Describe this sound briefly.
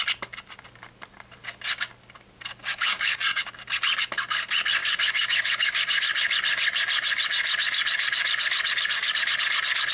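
3D-printed plastic spiral push drill being pumped by hand, its bit rasping as it bores into a block of wood. A few separate strokes come first.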